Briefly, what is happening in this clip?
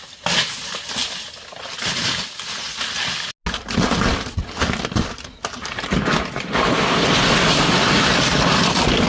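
Rustling and crinkling handling noises, dense and irregular, broken by abrupt cuts into several segments.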